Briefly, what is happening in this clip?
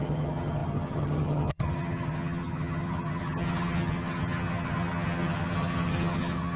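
Motor vehicle engine drone and road noise heard from inside a moving vehicle, a steady low hum.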